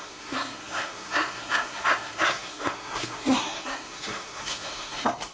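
A dog panting rapidly, about three breaths a second, during play. About four and a half seconds in comes one sharp knock, the loudest sound.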